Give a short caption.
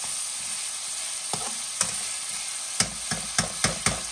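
Meat curry sizzling in a pot as it is stirred with a spoon, a steady frying hiss.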